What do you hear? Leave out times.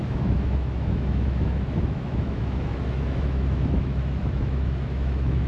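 Passenger ferry under way: its engine running with a steady low drone under the rush of the churning wake, and wind buffeting the microphone.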